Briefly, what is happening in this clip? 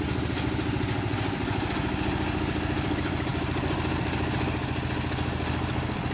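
Propane-fuelled riding lawn mower engine running steadily.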